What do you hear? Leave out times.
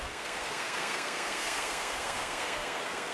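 Ocean surf breaking on a sandy beach.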